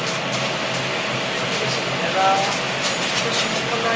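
Steady restaurant background noise: an even hum of room and ventilation noise, with a faint voice about two and a half seconds in and a few light clicks.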